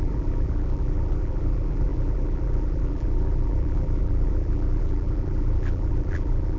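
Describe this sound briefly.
Steady low background rumble with a faint, even hum of steady tones above it, unchanging throughout.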